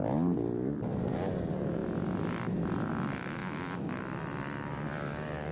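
Dirt bike engine, a 450-class four-stroke, revs up under half a second in and then runs steadily at low speed, its pitch wavering slightly.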